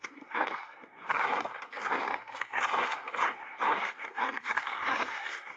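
Close-miked crunching and chewing of a mouthful of refrozen shaved ice with milk powder: a rapid, uneven run of crisp crunches that grows louder after about a second and a half.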